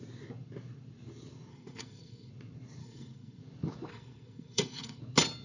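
Pencil scratching across paper in a few strokes, drawing a line along a ruler. Near the end come three sharp clicks as the steel ruler is lifted off the paper.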